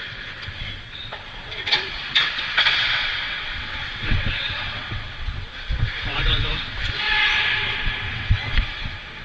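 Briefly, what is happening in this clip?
Ice skate blades scraping and carving the ice, heard from a helmet camera, over a low rumble of movement and wind on the microphone.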